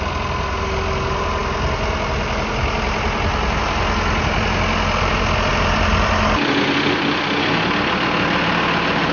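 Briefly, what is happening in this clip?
Diesel engine of a fork-equipped machine running steadily while it carries a stacked lumber pallet.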